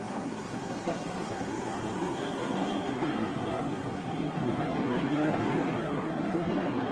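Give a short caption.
New York City Subway 1 trains of R62/R62A cars running on steel rails with a steady rumble.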